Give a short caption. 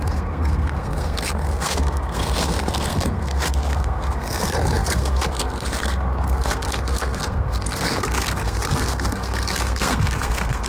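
Masking tape being peeled off a car's bare side-mirror housing and crumpled in the hand.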